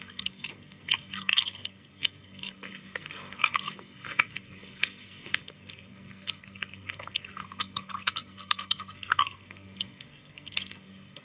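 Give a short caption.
Close-miked chewing and crunching of crisp food, a dense irregular run of small crackles and bites, over a faint steady low hum.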